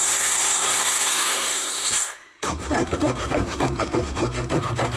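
A benchtop miter saw with a 190 mm blade cuts a wooden board at 45 degrees, running loud and steady for about two and a half seconds before stopping. The saw cannot cut through in one pass, so a handsaw finishes the cut with quick back-and-forth strokes, about four a second.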